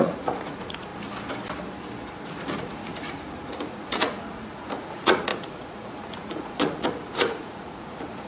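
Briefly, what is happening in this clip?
Scattered, irregular light clicks and taps of a small wooden marking jig and a mechanical pencil being handled on and against an oak frame corner on a wooden workbench.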